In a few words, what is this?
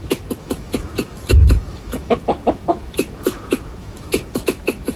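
animal calls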